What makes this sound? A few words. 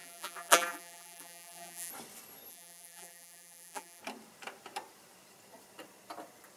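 starter motor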